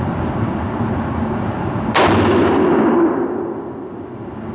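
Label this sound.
rifle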